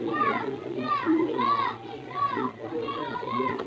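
Children's voices at play in the background, a run of high rising-and-falling calls about twice a second, over a steady low hum.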